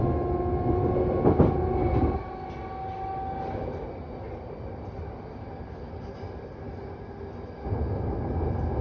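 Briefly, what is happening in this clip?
London Underground 1972 stock Tube train in motion.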